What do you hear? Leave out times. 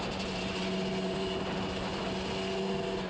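Yamaha Banshee's 350 cc two-stroke twin engine running at a steady cruise under way, heard from the rider's seat.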